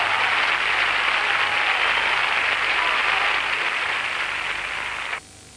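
A large crowd applauding steadily, fading down and cutting off abruptly near the end.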